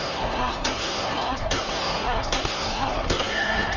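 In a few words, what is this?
pistol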